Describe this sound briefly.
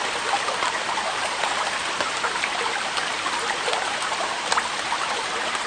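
Steady rain falling, a soft even hiss with scattered sharp drop clicks.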